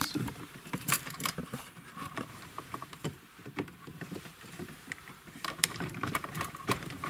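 Irregular clicks, taps and rattles of a plastic dashboard trim panel and wiring being handled and pushed into place around a car stereo.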